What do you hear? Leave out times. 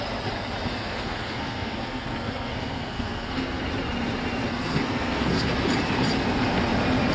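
British Rail Class 47 diesel locomotive with its Sulzer engine working as it hauls a train of coaches towards and past, getting louder as it comes close.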